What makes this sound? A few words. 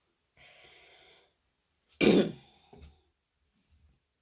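cough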